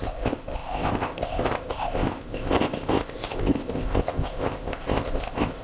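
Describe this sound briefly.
Loud, continuous crisp crunching and scraping of frost and ice, a dense crackle of many small cracks.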